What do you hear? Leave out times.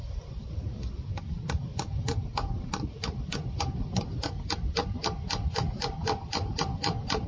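A hammer driving a fencing staple into a wooden fence post over a wire.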